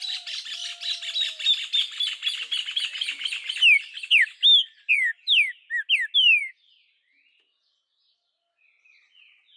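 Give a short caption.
Green-winged saltator (trinca-ferro) singing in bursts of loud whistled phrases made of quick down-slurred notes, with pauses between phrases.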